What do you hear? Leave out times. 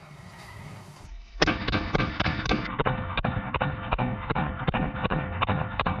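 VZ-58 7.62×39 rifle fired fully automatic.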